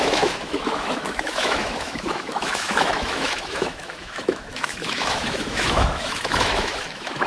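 Kayak paddle strokes splashing in moving river water, over a steady rush of water and wind on the microphone, with a heavy low thump about six seconds in.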